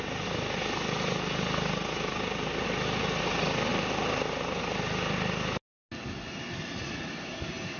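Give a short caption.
Airbus H145M helicopter's twin turboshaft engines and rotors running steadily on the ground, a constant turbine whine over the rotor noise.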